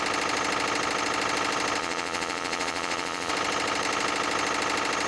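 Stationary diesel engine running steadily with an even, rapid beat.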